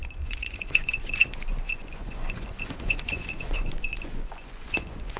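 Small metal tags on a dog's collar jingling again and again with the same bright ring, over the soft crunch of snowshoes packing down deep powder snow.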